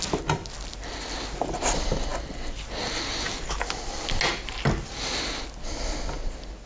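Scattered light clicks and rubbing of a Phillips screwdriver working the screws on a fuel pump hanger bracket, with a sharper click near the end.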